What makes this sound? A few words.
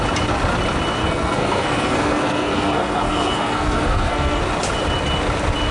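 reversing alarm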